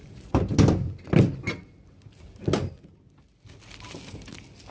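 A Trabant's bonnet being lowered and shut: several thunks in the first three seconds, the loudest about a second in.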